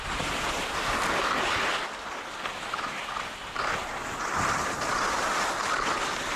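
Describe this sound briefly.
Skis scraping and hissing over rippled, sun-cupped spring snow on a fast downhill run, swelling and fading with each turn, with wind noise on the microphone.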